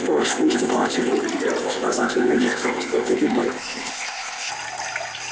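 Water trickling from the pitcher spout of a tabletop decorative fountain and splashing into the basin below, a steady even splash.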